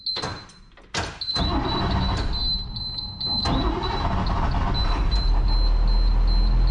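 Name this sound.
bus engine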